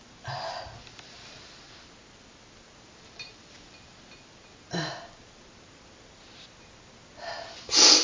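A cat sneezing three times in short, sharp bursts. The last is a quick double and the loudest.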